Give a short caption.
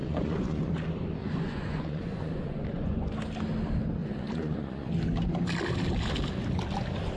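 Handling noise as a hooked lizardfish is unhooked by hand on a boat: small clicks and knocks over a steady low motor hum.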